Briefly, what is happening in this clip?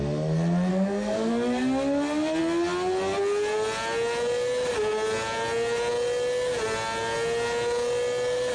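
BMW S1000RR's inline-four engine under full-throttle acceleration from near standstill to about 325 km/h. The engine note climbs steadily in pitch.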